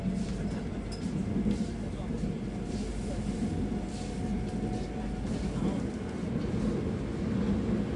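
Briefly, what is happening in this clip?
Seoul Metro Line 3 subway train heard from inside the car while running between stations.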